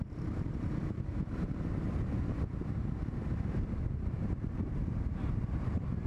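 Kawasaki KLR650 single-cylinder motorcycle running steadily at highway cruising speed, with heavy wind rumble on the helmet-mounted camera microphone.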